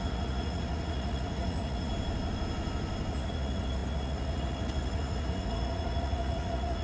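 Diesel engine of a WDP4D locomotive, an EMD 710-series two-stroke, running under load as the locomotive moves slowly, heard from the cab door beside the engine hood. A deep, steady rumble with a steady high whine of several tones over it.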